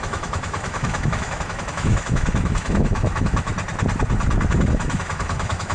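A small outrigger fishing boat's engine idling steadily over choppy sea, with heavier low rumbles from about one and a half to four and a half seconds in.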